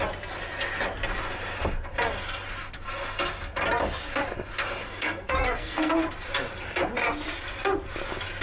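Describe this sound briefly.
Glass-removal wire being pulled through the adhesive bead of a camper van's bonded window glass, giving irregular scrapes, clicks and short squeaks.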